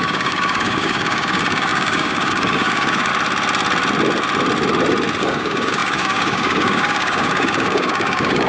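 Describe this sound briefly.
Single-cylinder diesel engine of a two-wheel walking tractor running steadily under load as it hauls a loaded trailer through mud.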